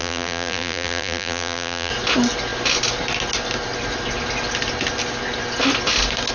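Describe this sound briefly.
Irregular small clicks and taps of screws being worked out of the plastic bottom case of an MSI Wind U123 netbook, over a faint steady hum.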